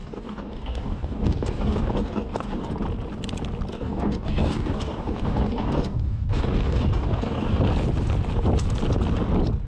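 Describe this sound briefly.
Mountain bike descending a rough dirt trail: wind buffeting the rider's camera microphone over the rumble of tyres on dirt and rocks.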